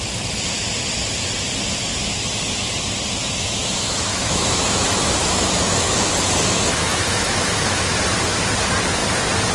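Water pouring over a low concrete weir into a shallow river: a steady rush of falling water that gets louder about halfway through.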